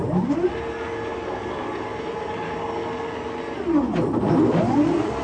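Stepper motors of a CNC router (1600 oz-in) running a warm-up cycle at rapid traverse: a steady multi-tone whine. Twice, once at the start and again about two-thirds of the way through, the pitch sweeps down and back up as the axes slow to a stop and speed up again.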